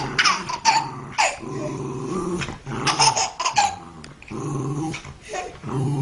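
A dog growling and yipping in play, in short repeated bursts of about half a second each.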